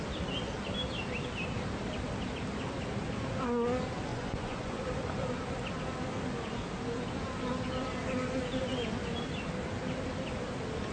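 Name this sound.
insect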